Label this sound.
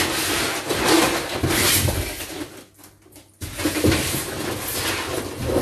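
styrofoam packaging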